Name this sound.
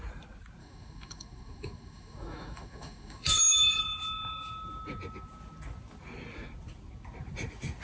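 bell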